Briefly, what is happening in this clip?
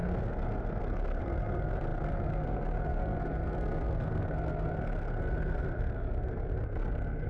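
Porsche Cayman S flat-six engine, heard from inside the race car's cabin, running hard at full throttle at high speed with wind and tyre noise.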